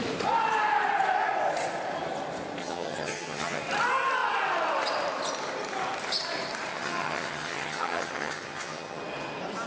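A foil fencing bout in a large, echoing hall: fencers' feet stamp and squeak on the piste with scattered sharp clicks, and two long, falling voice calls come about half a second in and about three and a half seconds in.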